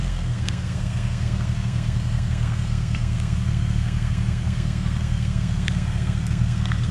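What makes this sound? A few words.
car engine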